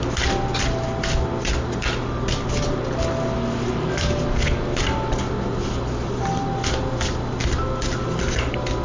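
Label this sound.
playing cards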